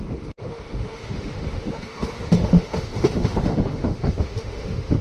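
Passenger train running, heard from an open coach doorway: a steady rumble with the wheels clattering on the rails. There is a brief cut in the sound about half a second in.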